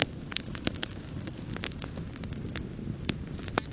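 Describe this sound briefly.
Split-log wood campfire burning: a steady low rush of flames with frequent sharp crackles and pops at irregular intervals.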